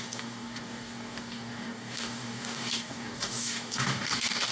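Clear plastic kit bag crinkling and rustling as a plastic model-kit sprue is slid out of it: quiet at first, then a run of light crackles and rustles from about two seconds in, over a faint steady hum.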